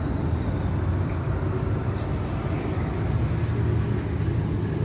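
Steady low rumble of a running engine, even and unbroken.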